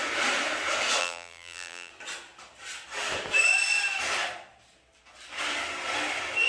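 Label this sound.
electric drill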